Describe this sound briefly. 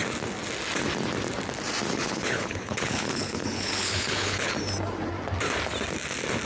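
Fireworks going off in quick succession: a dense run of bangs and crackling bursts.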